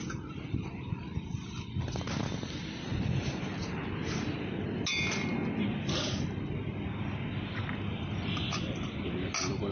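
Light clinks of a stainless-steel spoon against steel bowls and a pot, the clearest about four and a half seconds in with a short metallic ring, over a faint low background rumble.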